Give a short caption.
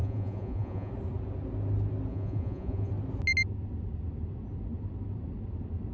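Sunrise Izumo sleeper train running at night, heard from inside the carriage as a steady low rumble.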